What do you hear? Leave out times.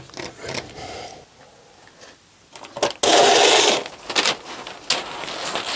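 Plastic electrical conduit with cable inside being handled and pulled through a gap into a small stone room: scattered clicks, knocks and rustling.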